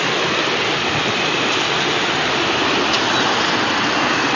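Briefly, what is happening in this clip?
Steady rushing of fast-flowing brown floodwater running down a flooded street.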